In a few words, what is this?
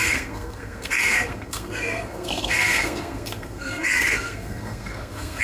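crow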